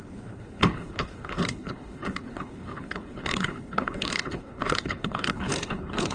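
Hand tool driving screws into the underside of a car bumper to fix a lip spoiler: one sharp click about a second in, then, from about halfway, a run of short ratcheting strokes, two or three a second.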